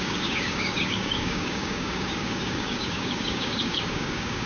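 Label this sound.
bird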